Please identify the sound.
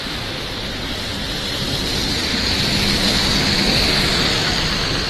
Sound effects > Vehicles
tampere bus13
vehicle, bus, transportation